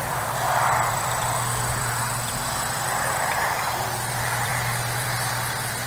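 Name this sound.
insects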